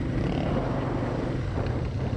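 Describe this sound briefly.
Suzuki DR650's single-cylinder engine running under way, its revs rising and falling, with scattered clatter and knocks as the bike goes over rough dirt track.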